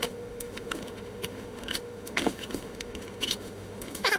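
Screwdriver work and handling of a plastic instrument housing: scattered small clicks and taps of the screwdriver and screws, a louder knock about two and a half seconds in, then a quick burst of plastic scraping and rubbing near the end as the cover and case halves come apart.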